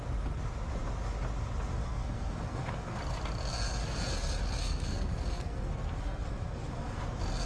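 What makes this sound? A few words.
fishing reel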